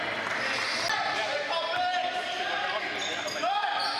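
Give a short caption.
Basketball game sounds in a large gymnasium: a ball bouncing on the hardwood floor and players' indistinct voices, echoing around the hall.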